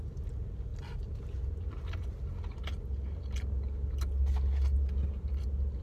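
A person chewing a breakfast sandwich: soft, irregular chewing and crunching clicks over a steady low hum inside a car.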